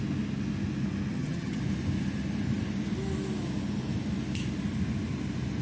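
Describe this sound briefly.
A motor running with a steady low hum, holding several even tones throughout.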